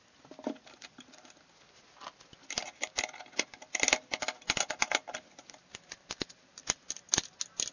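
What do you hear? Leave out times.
Aluminium plate, steel brackets, nuts and bolts of an agitation mechanism being handled and fitted together by hand: scattered sharp metallic clicks and clinks, with short stretches of scraping and rubbing between them.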